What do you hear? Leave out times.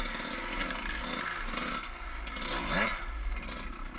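Suzuki enduro dirt bike engine heard from on board, revving up and down as the bike rides a rough dirt track.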